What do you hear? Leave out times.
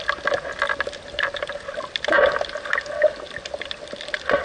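Underwater sound heard through an action camera's waterproof housing.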